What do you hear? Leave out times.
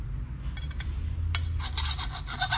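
A hand file rasping across a small metal part in quick back-and-forth strokes.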